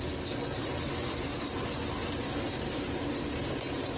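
Steady rumbling roar of a street-stall gas burner heating a steel wok of liquid, with a few light clicks near the end.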